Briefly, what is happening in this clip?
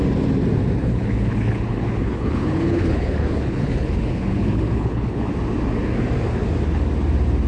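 Steady low rumble of distant vehicles.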